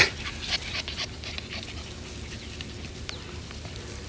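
A Pembroke Welsh corgi puppy gives one loud, sharp yap just after the start, followed by a few quieter short yaps within the next second.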